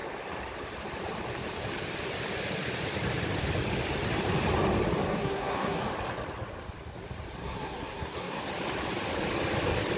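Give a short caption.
Sea waves breaking and washing up a beach.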